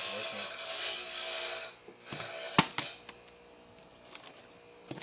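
A steady hiss with a faint hum that cuts off about two seconds in, then a few light knocks as a plastic water bottle lands on a carpeted floor and tips over, followed by small taps as it is handled.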